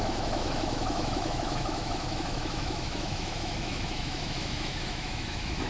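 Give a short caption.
BR Class 24 diesel locomotive 5081 pulling a train away past the listener.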